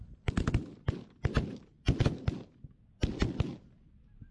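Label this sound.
shotgun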